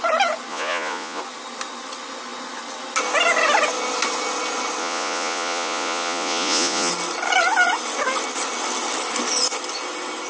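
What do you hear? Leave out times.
Bench drill press running with a steady motor hum, drilling out a broken top screw in a KTM triple clamp.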